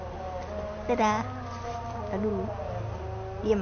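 A young woman humming and vocalising close to the microphone: held, buzzing tones with short louder voice sounds about a second in and near the end.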